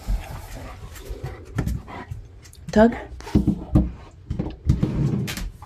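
A German shepherd panting and moving about, with a few soft knocks and low thumps. Near the end the dog tugs a mini fridge door open by a strap on the handle.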